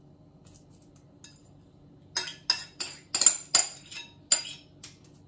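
A utensil knocking and scraping against a ceramic mixing bowl as dough is scraped out of it. After about two seconds of quiet, a quick run of roughly a dozen sharp clinks follows over the next two seconds.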